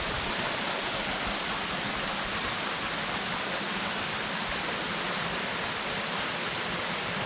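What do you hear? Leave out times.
Steady rushing of a small two-step waterfall, about 7 m high, falling into its stream.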